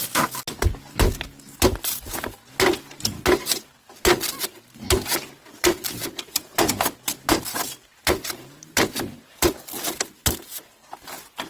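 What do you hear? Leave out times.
Green bamboo poles being split into strips with a machete: an irregular run of sharp knocks, cracks and splintering clicks.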